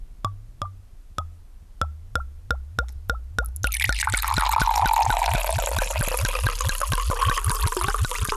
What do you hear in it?
Sound effects > Objects / House appliances
Close-up shot of a bottle pouring wine into a glass. Recorded with a Zoom H1essential
bottle, fill, glass, pour, pouring, wine